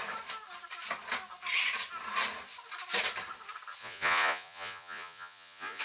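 Kitchen clatter of dishes and utensils being handled: scattered clinks and knocks, with one sharp knock a little past halfway.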